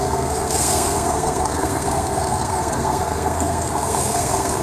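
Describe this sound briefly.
Steady mechanical hum.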